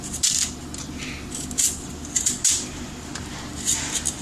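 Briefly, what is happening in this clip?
Knife cutting and scraping cassava over a wooden cutting board: scattered short scrapes and clicks.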